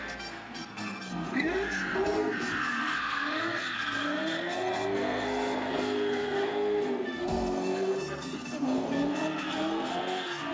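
A drift car's engine revving up and down as it slides through the corners, with its tyres squealing against the asphalt.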